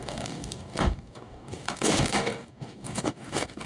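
Plastic packing strap and clear plastic wrap being pulled off a cardboard shipping box: a sharp click about a second in, then tearing and crinkling of the plastic against the cardboard.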